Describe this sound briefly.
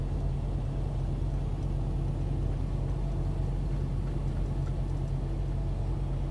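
Loaded semi truck's diesel engine and road noise droning steadily inside the cab while driving.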